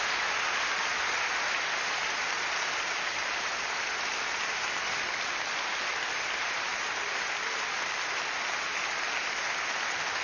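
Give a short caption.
Opera house audience applauding, a dense steady clapping that holds at an even level throughout.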